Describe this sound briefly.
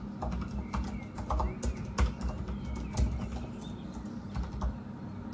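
Typing on a Mac laptop keyboard: irregular runs of soft key clicks with short pauses between. Small birds chirp in the background, over a steady low hum.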